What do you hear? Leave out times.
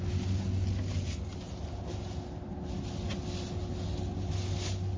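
A vehicle engine idling with a steady low hum, heard from inside the cab. Plastic bag crinkling and a few sharp clicks come over it.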